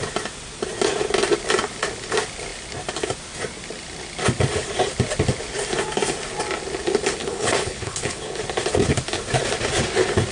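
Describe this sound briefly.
Hands fitting a molded vegetable-tanned leather bottom into a leather tankard: irregular rubbing, scraping and small taps of leather being handled and pressed into place.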